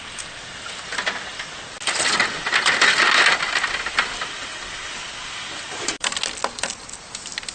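Boiled duck eggs tipped from a wire skimmer into a basin of cold water with a splash, then a few sharp cracks of eggshells being broken for peeling.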